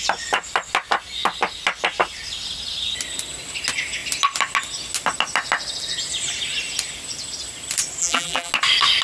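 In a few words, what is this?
wooden blocks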